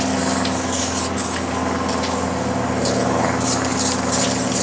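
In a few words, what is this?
spray can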